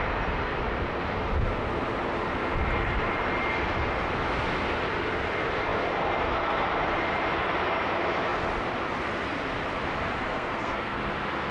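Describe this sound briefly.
Boeing 747-200 freighter's four jet engines running in a steady roar as the airliner taxis onto the runway for takeoff.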